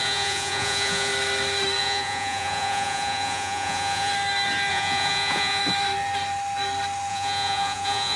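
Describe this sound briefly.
CNC engraving machine spindle milling a metal workpiece: a steady high spindle whine with the harsh scratchy noise of the cutter.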